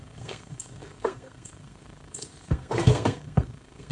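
Metal parts of a Canon iR2016 copier's fuser unit clicking and clattering as they are handled and fitted together: a sharp click at the very start, then scattered light knocks, busiest about three seconds in.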